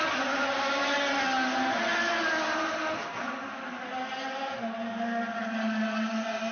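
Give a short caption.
Several IndyCar race cars' Honda 3.5-litre V8 engines running at high revs as they go by on the circuit, their pitches wavering up and down and overlapping.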